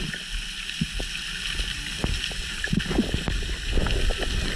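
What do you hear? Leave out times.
Muffled underwater sound picked up by an action camera in its waterproof housing.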